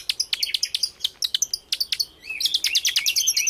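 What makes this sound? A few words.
bird chirps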